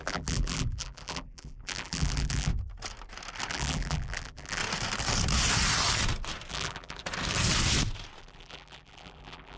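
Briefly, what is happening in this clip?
Fingers picking and scraping at the edge of window tint film on a truck topper's side window, a quick run of clicks, knocks and scrapes.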